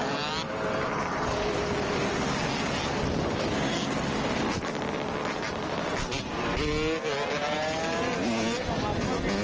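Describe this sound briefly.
Dirt bike engine revving up and falling back again and again while being ridden, with other dirt bikes running alongside.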